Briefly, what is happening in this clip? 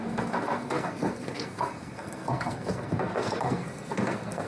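Self-serve car wash foam brush being worked over a car's roof and handled on its hose, giving irregular knocks, clatter and scrubbing noise.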